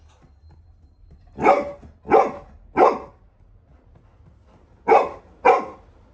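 Labrador retriever barking in guard at a stranger at the door: three loud barks in quick succession, a pause, then two more.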